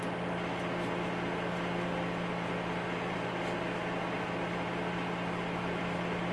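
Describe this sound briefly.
Steady mechanical hum at an even level, with a low droning tone and a noisy haze above it, like a running fan or motor. A few faint light clicks, as of a small metal tool picking at a carburetor body, come through it.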